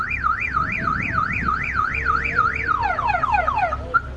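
Car alarm siren going off on a Chevrolet Camaro, cycling through its tones. A fast up-and-down warble gives way about three seconds in to quick falling sweeps, then a string of short beeps near the end.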